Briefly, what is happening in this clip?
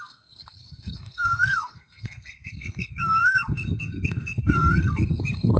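Birdsong.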